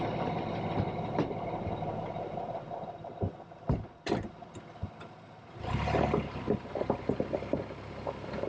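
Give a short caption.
Vehicle climbing slowly on a gravel road: the engine hums steadily while the tyres crunch the gravel, with many small stones clicking and popping under them.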